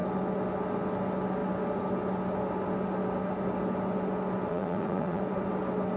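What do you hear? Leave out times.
Bombardier CRJ200 regional jet's rear-mounted turbofan engines idling steadily, heard inside the cabin as a constant hum with several steady whining tones over a rush of air.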